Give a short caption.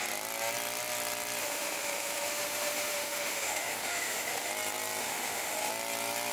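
Takyo TK-2P earth auger's 52 cc single-cylinder two-stroke engine running hard while its 20 cm auger bores into rock-filled, very hard soil; the engine pitch sags and recovers again and again as the bit bites under load.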